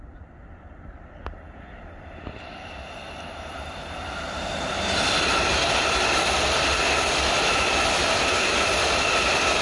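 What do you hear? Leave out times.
Washington Metro train approaching and passing close by at speed: the rumble of wheels on rail swells to a loud, steady run with several steady high whining tones over it.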